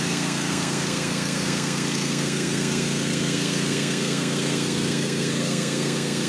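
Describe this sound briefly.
A small engine running steadily with an even, unchanging hum.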